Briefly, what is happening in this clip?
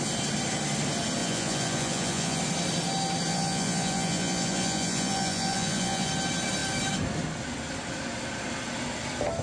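Sawmill saw cutting cedar timber.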